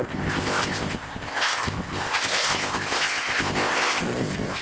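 Water rushing and splashing along a sea kayak's bow as it surfs a small wave, over a steady rumble of wind buffeting the microphone. The water wash swells about one and a half seconds in and eases near the end.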